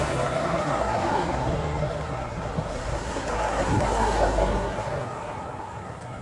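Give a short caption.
GAZelle Next van's engine idling, heard close up in the open engine bay, with a steady hiss from somewhere in its propane (LPG) system. The hiss and a strong smell of gas point to a leak in the gas equipment, which stalls the engine whenever it is switched over to propane.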